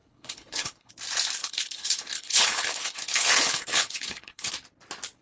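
Crinkling of a foil baseball-card pack wrapper being handled, with cards rustling against each other, in a string of short bursts that are loudest about two and a half to three and a half seconds in.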